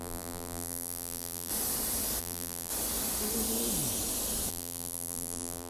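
A steady high-pitched hiss that starts about half a second in and cuts off sharply about five seconds later.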